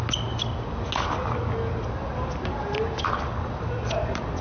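Tennis balls struck by racket strings during a rally: one loud sharp hit about a second in and a fainter one about three seconds in, with lighter clicks in between. A steady low hum runs underneath.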